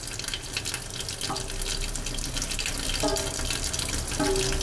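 Kitchen tap running, the water splashing into the sink.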